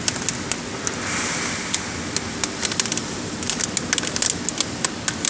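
Wind-driven blizzard snow ticking irregularly against a window pane in dozens of sharp clicks, thicker in the second half, over a faint steady hiss of wind.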